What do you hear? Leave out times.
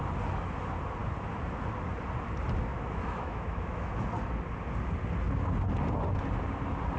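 A car driving, heard from inside the cabin.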